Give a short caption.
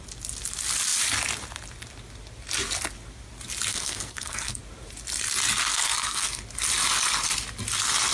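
Hands kneading thick glossy slime, making many quick sticky clicks and pops.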